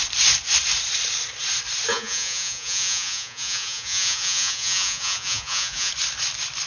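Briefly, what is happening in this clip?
Hands rubbing a sheet of tissue paper down onto an inked gel printing plate, a continuous uneven papery rustle of palms and fingers sliding over the paper. The rubbing burnishes the tissue so that it picks up the paint left on the plate.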